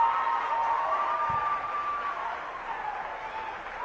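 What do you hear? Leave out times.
Audience applauding and cheering.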